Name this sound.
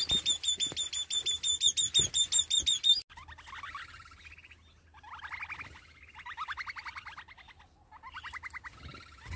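baby bird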